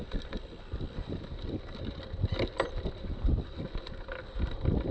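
Cyclocross bike ridden hard through deep, soft sand: tyres churning and crunching in the sand and a gritty drivetrain with sand in it, over wind buffeting the microphone.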